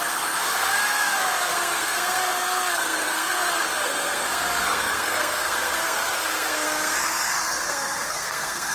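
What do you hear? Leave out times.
Kobalt cordless chainsaw cutting through a tree trunk, its motor whine wavering up and down in pitch as the chain works through the wood.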